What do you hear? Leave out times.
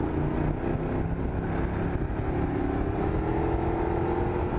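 Ducati L-twin superbike at speed, heard onboard under loud wind rush on the microphone.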